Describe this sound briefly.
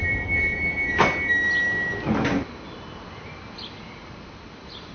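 Passenger train running slowly into a station, heard from on board: low rumble with a high steady wheel squeal and two sharp knocks.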